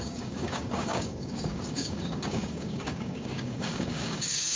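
A gift bag and its wrapping rustling and crinkling as a boxed gift is handled and pulled out, with small clicks of handling and a loud short burst of crinkling near the end.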